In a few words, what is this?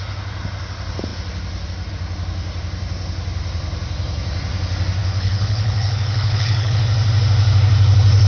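diesel train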